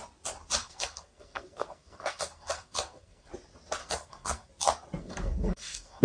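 Close-miked chewing of rice and a raw green chilli by hand: a run of short, crisp crunching clicks. Near the end, two low thuds as fingers work rice on the plate.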